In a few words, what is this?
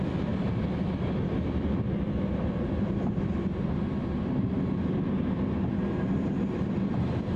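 freight train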